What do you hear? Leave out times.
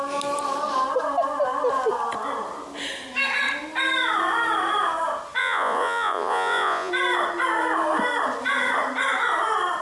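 Several dogs howling together, set off by sirens outside. One long wavering howl comes first.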